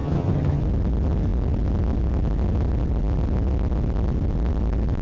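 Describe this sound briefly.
Jet engines of a Boeing airliner running at high power during the takeoff roll, with the rumble of the wheels on the runway, heard inside the cabin as a loud, steady noise heaviest in the low end.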